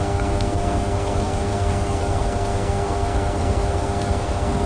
V Drago, Ribniška ulica, Maribor, Slovenia - corners for one minute
one minute for this corner: V Drago and Ribniška ulica, transformer
24 August 2012, 20:41